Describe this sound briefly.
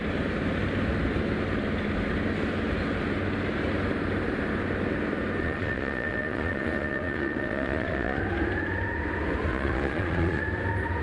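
Shanghai Metro Line 2 electric train pulling out of the platform, a steady rumble of wheels and running gear.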